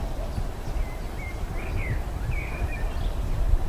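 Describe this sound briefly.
Outdoor wind rumbling on the microphone.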